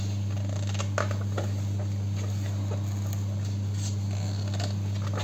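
Steady low hum with soft paper rustles and small clicks as the pages of a printed art catalogue are handled and turned.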